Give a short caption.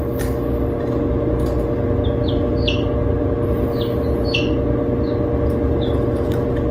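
17-day-old chicks peeping in a brooder: about a dozen short, high, falling peeps scattered through.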